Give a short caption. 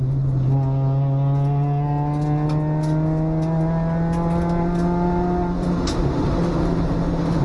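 Citroën DS3 R1 rally car's four-cylinder engine running hard at high revs, heard from inside the cabin.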